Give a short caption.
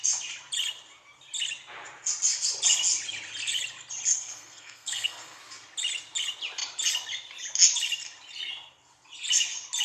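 Budgerigar chattering: a continuous stream of rapid chirps and scratchy squawks.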